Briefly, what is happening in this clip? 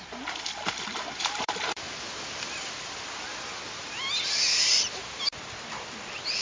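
Baby monkey's high squealing calls: three in all.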